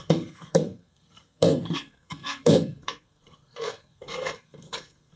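Metal spoon scraping thick rapadura-and-peanut candy off the sides of a cast-iron pot in a series of irregular rasping strokes, with a few sharp clinks of metal on iron. The candy is drying and sticking to the pot's edge as it begins to sugar.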